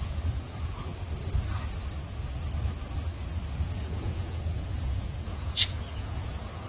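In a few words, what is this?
cricket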